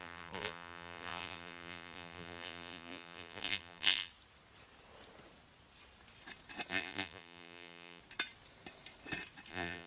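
Metal clinks, knocks and scrapes of a cast-iron Dutch oven and its lid being handled with a metal hook, in scattered clusters with the loudest clank about four seconds in.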